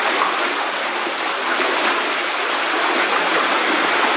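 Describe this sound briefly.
Steady rushing background noise, even throughout, with no distinct events.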